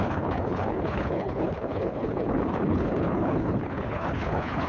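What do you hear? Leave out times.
Steady rush of wind over the microphone of a moving vehicle, mixed with road noise, with no separate events standing out.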